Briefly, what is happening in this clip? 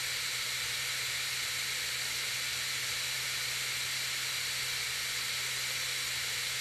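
Cirrus SR22 in cruise flight: the six-cylinder piston engine and propeller drone steadily under a constant rush of air noise, with no change in power.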